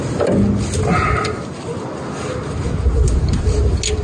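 A socket ratchet being fitted to and worked on a rusted tow-bar bolt, making a few scattered metal clicks and knocks with the sharpest about half a second in. A low rumble comes in near the end.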